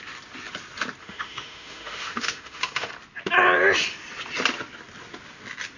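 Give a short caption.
Paper rustling and crinkling as an instruction booklet is handled and its pages turned, in irregular short rustles with a few sharp clicks.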